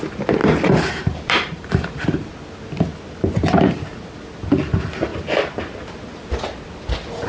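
Kitchen prep handling: a plastic food-storage container handled and put aside, then a tomato set down and cut on a wooden cutting board, heard as a scattering of light knocks and taps.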